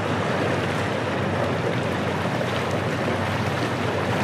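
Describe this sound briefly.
Balboa Island car ferry's engine running as it approaches the landing.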